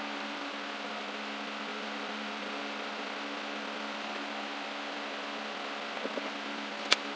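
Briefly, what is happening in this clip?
Steady mechanical hum in a workshop.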